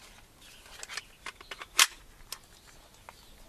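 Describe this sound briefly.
Small clicks and knocks of an AR-15-style pistol being handled.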